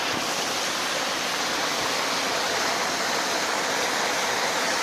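Stream water pouring steadily over rock ledges in a small cascade.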